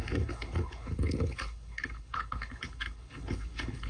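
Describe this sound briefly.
Screw terminals on an LED controller board being tightened with a small screwdriver: a run of faint, irregular clicks and scrapes.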